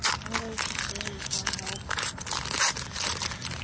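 Foil wrapper of a 2007 Topps baseball card pack being crinkled and torn open, with irregular sharp crackles. The loudest come about a quarter second in and near three seconds in, as the hard-to-open pack is worked apart.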